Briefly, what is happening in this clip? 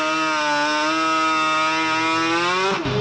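A 1500cc modified garden tractor's engine runs at high revs under load, pulling the sled, its pitch held steady and sagging slowly.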